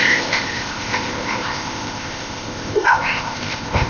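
Dog giving two short high-pitched whines, one at the start and one about three seconds in.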